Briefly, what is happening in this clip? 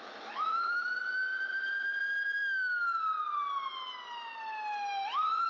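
UK ambulance siren on an emergency run.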